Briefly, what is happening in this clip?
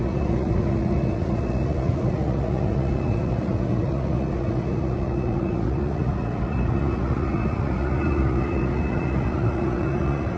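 SDA-1300 relief sanding machine running with its rotating sanding drums working MDF cabinet fronts on the conveyor: a steady, dense whir and rush of air.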